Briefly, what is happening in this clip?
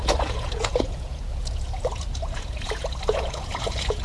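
Water streaming and trickling out of waterlogged skate shoes lifted out of a shallow creek, swelling and fading in bursts, with splashing as feet move in the water. A low steady rumble runs underneath.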